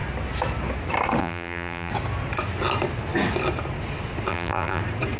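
Pieces of dry, dark wood handled on a plastic plate: scattered light clicks, knocks and short scrapes as they are touched and shifted, more of them in the second half.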